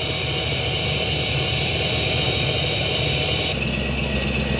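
Engine idle sound from a large-scale RC model Panzerhaubitze 2000 self-propelled howitzer, running steadily; the tone shifts abruptly to a deeper, fuller sound near the end.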